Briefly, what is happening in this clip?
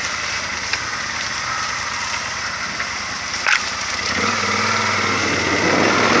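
Yamaha Super Ténéré XT1200Z motorcycle running at low revs while rolling down a rocky dirt trail.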